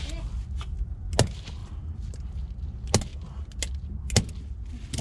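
Five sharp, brief knocks at irregular intervals over a low, steady rumble.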